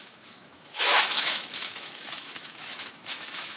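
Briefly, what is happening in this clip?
Clear plastic garment packaging bag crinkling and rustling in several short bursts as a dress is pulled out of it.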